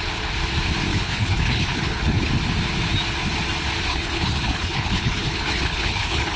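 Engine of an old crawler crane running steadily with a low rumble.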